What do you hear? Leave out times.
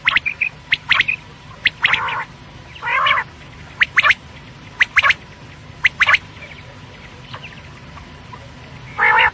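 Quail calling over and over.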